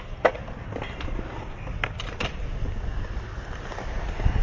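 Skateboard wheels rolling on concrete, a steady rumble with a brief hiss toward the end, broken by sharp clacks of the board, a couple near the start and three around two seconds in.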